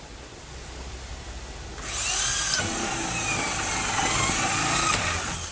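Corded electric drill drilling into the steel skin of an EPS sandwich wall panel at a panel joint. It starts about one and a half seconds in and runs for about three and a half seconds, its pitch wavering as it cuts.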